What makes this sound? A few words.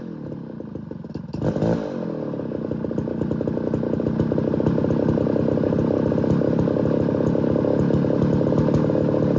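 chainsaw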